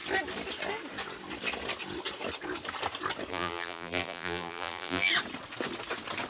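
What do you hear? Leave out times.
A group of pigs eating wet mash at a trough, with a continuous mix of slurping, chomping and grunting.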